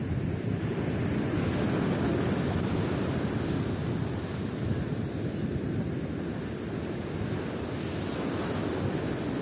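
Ocean surf washing onto a sandy beach, a steady wash of noise that swells a little about one and a half seconds in, with wind noise on the microphone.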